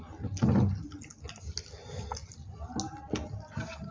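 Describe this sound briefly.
Close-up eating sounds: fingers mixing soft khichuri on plates and mouths chewing, as a scatter of small wet clicks and smacks.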